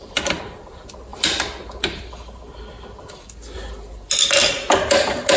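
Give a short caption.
Sparse small metallic clicks and taps as a screwdriver tightens the screws of a homemade spindle-lock bracket on a milling machine.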